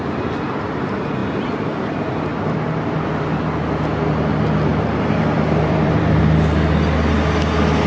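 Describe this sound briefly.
Container freight wagons rolling past at close range: a steady rumble of steel wheels on the rails that grows louder.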